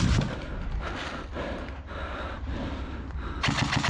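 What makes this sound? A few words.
airsoft gun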